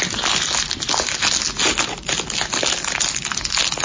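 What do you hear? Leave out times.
A hockey card pack being opened by hand.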